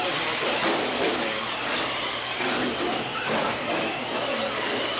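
Electric motors of Traxxas Slash RC short-course trucks whining as they race, the pitch gliding up and down as the trucks speed up and slow down.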